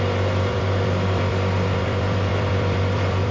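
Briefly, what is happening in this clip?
Off-road vehicle engine running steadily while driving along a sandy beach.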